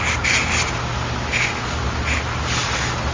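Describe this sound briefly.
A Sharpie felt-tip marker drawing on paper.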